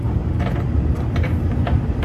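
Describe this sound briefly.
Ratchet wrench clicking in short, irregular runs as a 17 mm socket turns a frame-slider bolt, tightening it into the motorcycle frame.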